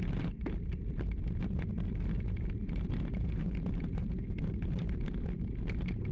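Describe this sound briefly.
Heavy, continuous rumble and rattling from a handlebar-mounted camera shaking as the bicycle rolls along the trail, with frequent small knocks from the uncushioned mount.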